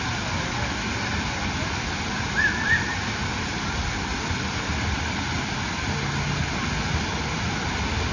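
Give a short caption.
Water cascading steadily over the tiers of a large outdoor fountain, an even, continuous splashing rush.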